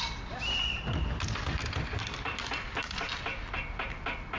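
Rapid, irregular clacks and taps of roller hockey sticks, puck and skates during play, several a second, with a brief high tone about two-thirds of a second in.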